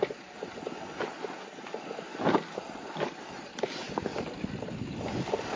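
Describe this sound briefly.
Electric mountain bike riding down a dirt forest trail: tyre noise on the dirt with frequent rattles and knocks from the bike over roots and bumps.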